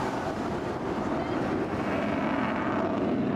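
Avro Vulcan XH558 in flight, its four Olympus turbojets heard as a steady, even jet noise, with wind on the microphone.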